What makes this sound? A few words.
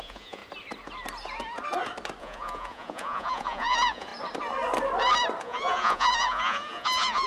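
goose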